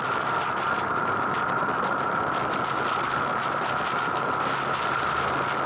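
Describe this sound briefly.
Steady wind rush on a motorcycle-mounted camera microphone at road speed, with the Honda VFR800 VTEC's V4 engine running faintly underneath.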